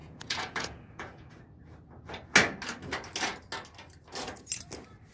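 Keys jangling and a key turning in the trunk lock of a 1969 Chevelle, with a string of clicks and clunks as the latch releases and the trunk lid lifts. The loudest clunk comes a little under two and a half seconds in.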